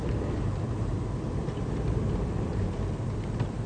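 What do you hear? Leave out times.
Car driving slowly along a paved road, heard from inside: a steady low rumble of engine and tyres.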